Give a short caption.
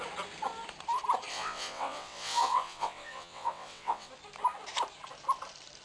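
A tom turkey and chickens clucking in short, scattered calls.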